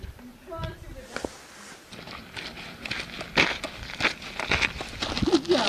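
Hikers' footsteps crunching on a sandy gravel trail, starting about two seconds in and growing louder, with a brief voice near the end.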